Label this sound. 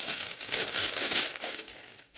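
plastic packaging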